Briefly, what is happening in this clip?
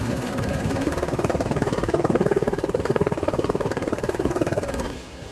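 Storm wind buffeting the microphone and heavy seas crashing and spraying over a ship's deck railing.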